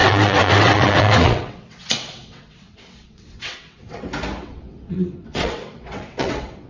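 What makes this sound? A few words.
food processor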